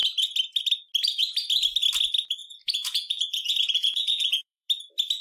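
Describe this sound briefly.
European goldfinch twittering.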